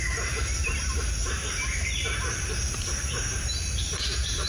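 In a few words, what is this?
bird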